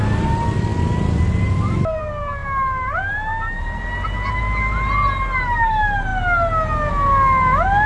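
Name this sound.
siren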